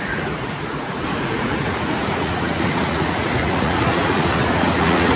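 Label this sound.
floodwater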